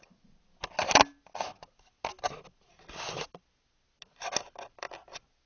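Camera handling noise: fingers rubbing and scraping against the camera body close to its microphone, in about five irregular bursts with short gaps, the loudest about a second in.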